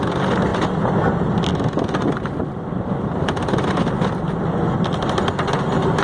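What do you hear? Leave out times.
A fishing boat's engine running steadily with a rapid pulsing beat.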